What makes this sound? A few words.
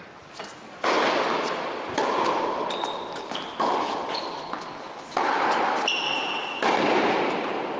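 tennis ball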